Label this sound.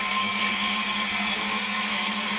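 lathe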